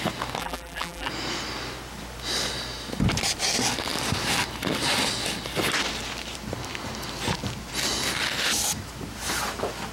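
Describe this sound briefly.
Footsteps and rustling handling noise with irregular clicks and knocks as a handheld camera is carried and repositioned.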